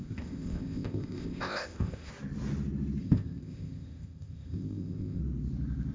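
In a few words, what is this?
engine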